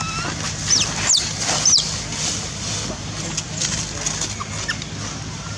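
Three short, high-pitched animal calls, each falling quickly in pitch, between about a half and one and a half seconds in.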